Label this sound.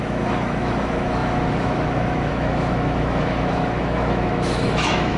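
subway train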